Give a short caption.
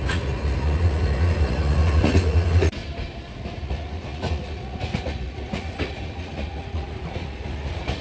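Express train coaches running on the track: a steady low rumble with sharp clicks of the wheels over rail joints.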